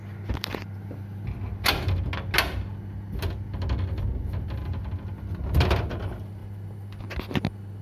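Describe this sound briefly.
A door being unlatched and opened onto a patio: a series of clicks and knocks.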